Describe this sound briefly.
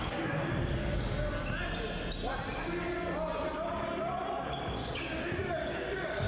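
Live basketball game in a gym: voices of players and coaches calling out and echoing in the hall, with the ball bouncing on the hardwood court now and then.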